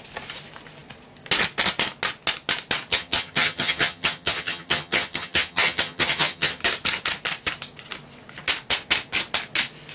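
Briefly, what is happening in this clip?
Pencil point jabbing holes through a paper journal page.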